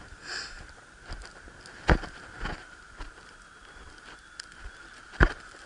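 Footsteps in snow: a few sharp steps about one and a half seconds in and again near the end, irregularly spaced, over a faint steady background noise.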